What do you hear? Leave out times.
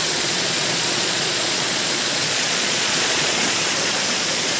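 Waterfall pouring over rock into a pool.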